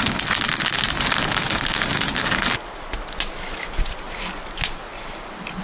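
Dense crackling for about three seconds, then a sudden drop to a quieter hiss with a few sharp, separate pops, the sound of a wood campfire burning.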